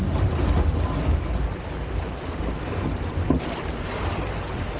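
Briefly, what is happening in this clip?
Wind buffeting the microphone and water rushing along the hulls of a Hobie Tiger F18 catamaran under sail.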